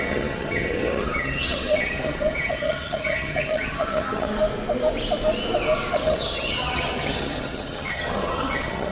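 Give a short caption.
Birdsong and insect-like chirping over a steady high whine, with repeated quick chirps and a low pulsing trill.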